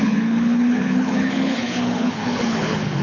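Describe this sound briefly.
Rally cars accelerating hard, engines revving up and dropping back at each gear change, over and over.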